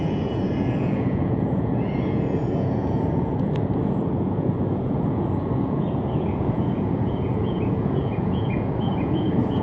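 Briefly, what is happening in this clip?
Steady rushing hum of an E5 series Shinkansen standing at the platform, its onboard fans and equipment running.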